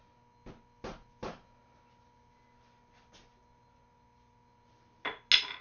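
Soft-faced mallet tapping the motorcycle's front axle and fork into place: three dull knocks about a second in, a faint one later, then two louder, sharper metallic knocks with a brief ring near the end.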